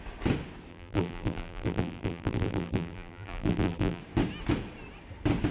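Aerial firework shells bursting overhead: dozens of sharp bangs in quick, irregular succession, about three or four a second, with a brief lull about half a second in.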